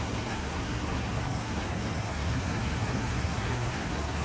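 Steady rush of falling water from an artificial rock waterfall splashing into a pool.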